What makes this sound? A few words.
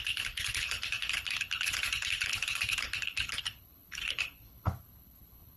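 mechanical keyboard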